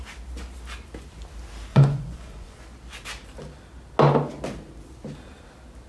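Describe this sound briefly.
Bottles of engine flush set down one after another on a wooden tabletop.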